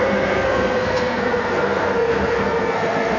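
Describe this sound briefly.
MTR Tung Chung Line A-Train, an Adtranz-CAF electric multiple unit, coming out of the tunnel and running past into the platform.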